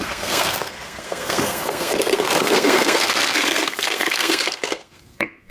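Rummaging through spare hardware: small metal parts such as screws and nuts clinking, with plastic rustling, for about five seconds. Near the end, three sharp, evenly spaced ticks, about three a second.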